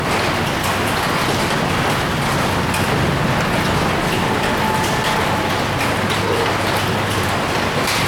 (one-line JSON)
{"title": "大仁街, Tamsui District, New Taipei City - heavy rain", "date": "2016-04-13 06:05:00", "description": "thunderstorm, Traffic Sound\nZoom H2n MS+XY", "latitude": "25.18", "longitude": "121.44", "altitude": "45", "timezone": "Asia/Taipei"}